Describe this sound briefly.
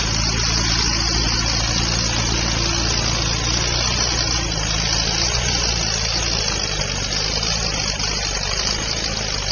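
Antique farm tractor engines running steadily during a tractor pull.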